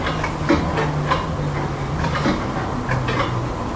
Espace Carpano & Pons, Pl. du 11 Novembre, Cluses, France - Symphonie horlogère
Musée de l'horlogerie à Cluses. Calme et tic tac horlogers .